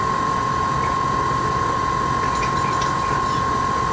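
A steady high-pitched whine over low room noise, with a few faint soft ticks in the second half.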